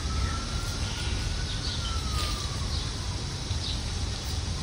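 A siren wailing faintly, one tone that rises slowly, falls away and starts rising again near the end, over a low steady rumble.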